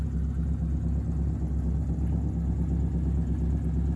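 Straight-piped, naturally aspirated 2.2-litre four-cylinder with individual throttle bodies in a Nissan S13 Silvia, idling steadily after running long enough to come up to temperature.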